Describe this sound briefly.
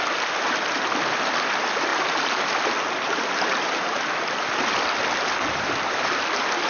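Shallow river water rushing over a rocky bed: a steady hiss of moving water.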